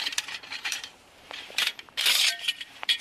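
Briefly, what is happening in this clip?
Metal parts of a folding bow saw clinking and clicking as it is assembled, the frame tubes and blade knocking together.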